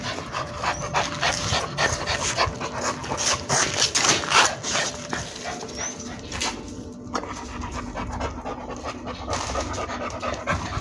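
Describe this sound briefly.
American Bully puppies whining.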